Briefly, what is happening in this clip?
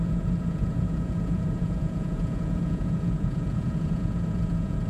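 Helicopter in flight heard from inside the aircraft: a loud, steady engine and rotor drone with several steady whining tones over it.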